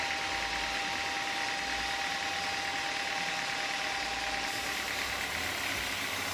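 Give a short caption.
Sawmill band saw running steadily, its blade ripping lengthwise through a thick timber plank, over the continuous drone of the machine's engine.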